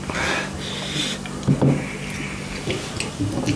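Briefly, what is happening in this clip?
Close-up eating sounds.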